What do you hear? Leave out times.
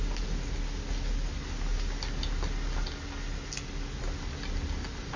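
Close-miked eating of a soft cream-filled crepe roll: small wet mouth clicks and smacks scattered through the chewing, over a steady low rumble and hum.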